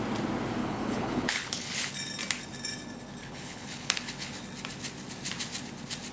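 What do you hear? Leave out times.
Dry breadcrumbs poured into a glass bowl: scattered light ticks and crackles.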